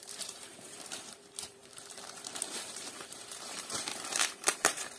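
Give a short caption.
A puffy mailing package being worked open by hand, its wrapping crinkling and rustling throughout, with a few sharper tearing rasps scattered through it.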